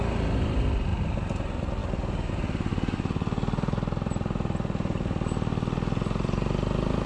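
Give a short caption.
A 125cc motorcycle engine, fitted with an aftermarket intake and exhaust and with ignition advanced to 42 degrees, pulls away and accelerates.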